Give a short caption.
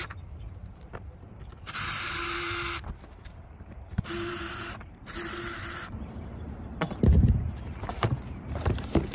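Cordless drill/driver running in four short bursts as it backs Phillips screws out of a plastic RV refrigerator vent cover.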